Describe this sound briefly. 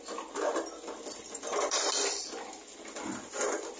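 Cumin and mustard seeds crackling in hot oil in a wok.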